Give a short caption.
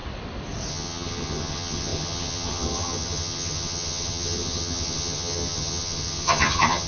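Crepe batter sizzling on a hot round crepe griddle as it is poured and spread with a wooden spreader.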